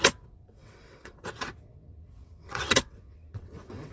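Sharp plastic clicks from a car's rear centre armrest being handled. One comes about a quarter second in as the cup-holder cover is moved, a fainter one comes near the middle, and a louder clack comes about three seconds in as the armrest is folded up into the seatback. A faint low hum runs beneath.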